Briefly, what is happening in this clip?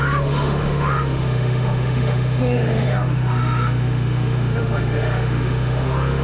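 Small Can-Am youth ATV engine running at a steady speed while riding.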